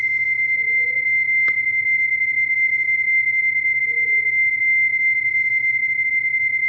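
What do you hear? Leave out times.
Steady high-pitched single tone of PSK31 digital-mode transmit audio while the Elecraft KX2 sends a reply, held unbroken throughout.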